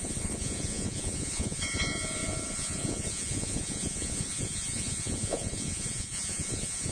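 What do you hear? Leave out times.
Waterfall pouring and splashing onto rocks and a shallow pool, a loud, steady rushing.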